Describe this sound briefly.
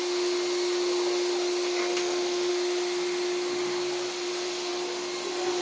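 Stainless-steel drum wet-and-dry canister vacuum running steadily, its hose nozzle worked over fabric sofa upholstery: a steady motor hum over rushing air, the pitch wavering slightly, with a few light knocks.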